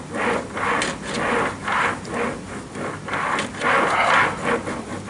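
An HO-scale model boxcar pressed down and rolled back and forth over a paper towel wetted with track-cleaning liquid on the rails, its wheels scrubbing on the towel in a steady rhythm of about two strokes a second. This scrubs built-up dirt off the metal wheels.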